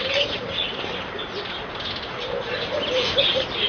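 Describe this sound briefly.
Small garden birds at a feeder (weavers, sparrows and bulbuls) keep up a stream of chirps and chattering calls.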